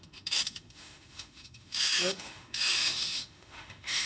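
Thin steel wire rope being pulled through a channel lock on a metal strut rail: a few short scraping rubs, the longest about three-quarters of the way through.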